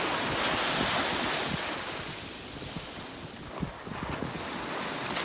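Ocean surf breaking and washing up on a sandy beach, louder at first and easing a little midway, with wind buffeting the microphone in short low rumbles.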